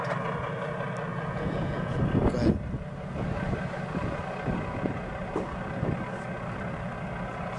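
Remote-control model Versatile Big Roy tractor running as it drives slowly on pavement: a steady motor drone with a few louder bumps about two and a half seconds in.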